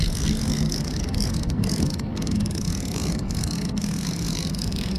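Fly reel's click-and-pawl drag ratcheting in a rapid, continuous run of clicks while a hooked trout is on the line.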